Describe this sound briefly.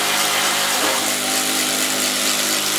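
Cordless combi drill running steadily at constant speed, driving a long screw up through the timber hatch frame.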